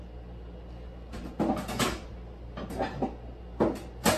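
Kitchen wall cabinet door opening, then a string of sharp knocks and clinks as plates are handled inside the cabinet. The sounds begin about one and a half seconds in.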